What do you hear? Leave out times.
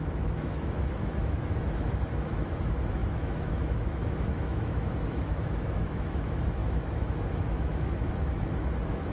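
Biological safety cabinet's blower running steadily: a constant rush of air with a low hum.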